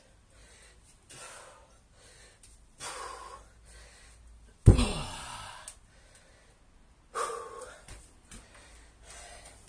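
A man breathing hard, with heavy, gasping exhalations every second or two. One loud thud about four and a half seconds in, with a brief ring that falls in pitch.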